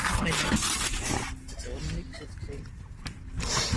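Clattering and rustling as a clear plastic panel and its chain are handled, busiest for about the first second and a half. After that it is quieter, with a dog panting.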